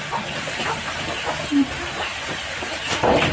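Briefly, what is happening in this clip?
A pot cooking over an open fire.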